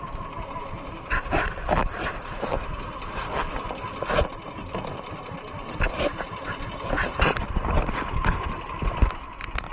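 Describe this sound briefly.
Small engine of a motorized outrigger fishing boat running steadily while underway.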